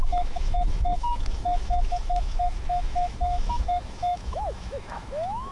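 Minelab Equinox 800 metal detector sounding a run of short beeps on one mid pitch, about three a second, with an occasional higher beep, as the coil passes over a buried target. Near the end a single tone rises in pitch and then holds steady, as in pinpoint mode homing in on the target.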